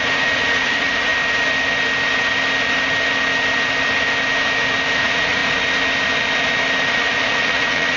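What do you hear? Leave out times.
Hair dryer running at full blast as the air supply of a homemade charcoal forge: a steady blowing fan noise with a constant high whistle and a low hum, forcing air into the coals to keep them red hot.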